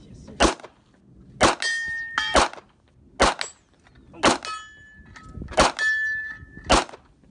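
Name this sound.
handgun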